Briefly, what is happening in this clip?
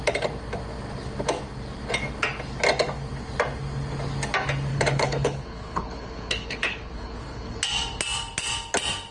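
Hammer blows on steel at a car's front steering knuckle, seating the new lower control arm's ball joint.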